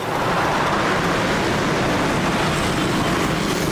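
Road traffic driving past close by: a steady noise of engines and tyres that comes up sharply at the start and holds level.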